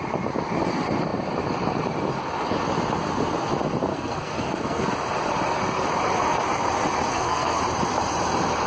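A Class 166 diesel multiple unit rolls slowly past along the platform, giving a steady rumble of its underfloor diesel engines and wheels on the rails.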